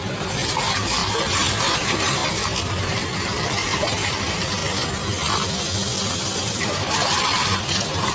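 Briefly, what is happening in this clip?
Steady hissing spray of a water jet pattering onto a lawn, with irregular splashes as a dog snaps and bites at the stream.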